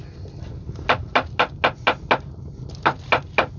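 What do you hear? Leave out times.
Knife chopping on a cutting board.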